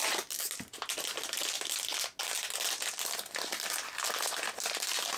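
Plastic packaging crinkling and crackling as it is handled and pulled open by hand, with a short pause about two seconds in.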